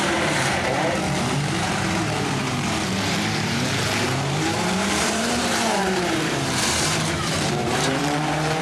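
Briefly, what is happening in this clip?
Several demolition derby cars' engines revving hard at once, their pitches repeatedly rising and falling over one another.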